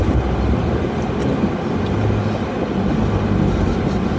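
Truck's road noise heard from inside the cab while driving: a steady low hum of engine and tyres.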